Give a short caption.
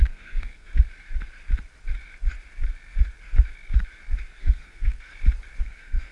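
Running footfalls jolting a hand-held camera.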